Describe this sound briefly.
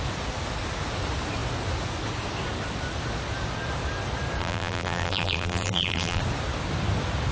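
Wind rustling through leaves in a steady rush, with small birds chirping now and then.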